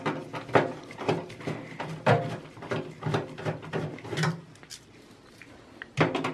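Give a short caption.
Phillips screwdriver backing out motherboard screws from a server's steel chassis.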